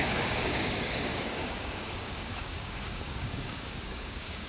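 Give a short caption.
Rushing white water of a mountain creek cascading over boulders.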